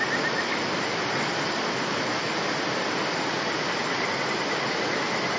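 Steady rushing of a river's flowing water, an even hiss.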